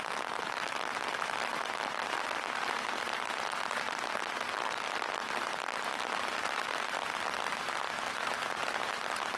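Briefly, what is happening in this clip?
Steady rain falling on the water of a drainage ditch, a dense, even patter of drops.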